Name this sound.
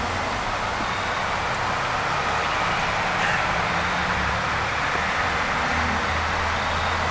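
ambient noise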